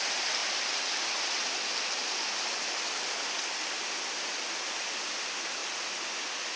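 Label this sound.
stream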